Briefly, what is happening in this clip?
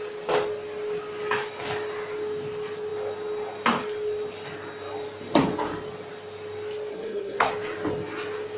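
Vacuum cleaner running with a steady hum, with several sharp knocks and clacks as the wand and nozzle are pushed around the floor.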